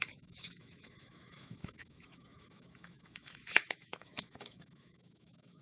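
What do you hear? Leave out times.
Handling noises as the next silver coin is taken out: soft rustling with scattered sharp clicks.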